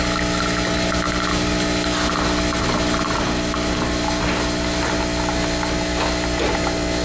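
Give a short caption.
Lavazza Espresso Point espresso machine's pump running with a steady hum while a test shot brews after a button board replacement.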